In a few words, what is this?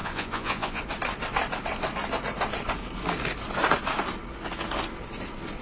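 scissors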